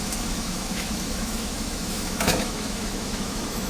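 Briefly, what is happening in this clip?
Egg pancakes and a sausage sizzling on a flat-top griddle.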